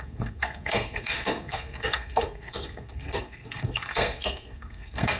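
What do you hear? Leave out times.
Metal utensil beating eggs in a bowl.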